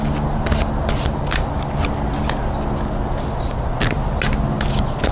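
A tarot deck being shuffled by hand, with irregular sharp card snaps and taps, one louder snap near the end.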